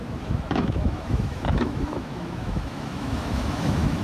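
Fireworks bursting: one sharp bang about three-quarters of a second in and a quick double bang before two seconds. Under them runs the steady wash of small waves breaking on the shore, swelling near the end.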